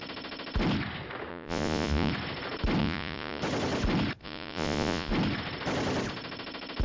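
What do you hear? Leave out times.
Sustained automatic gunfire: rapid machine-gun fire in overlapping volleys.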